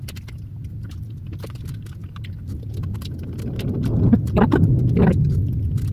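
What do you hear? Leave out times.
Close-up eating sounds: scattered light clicks of a fork on a plate and chewing of pancit bihon rice noodles.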